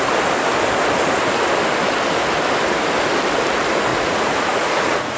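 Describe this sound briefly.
Fast river water rushing over rocks in whitewater riffles, a steady, loud rush.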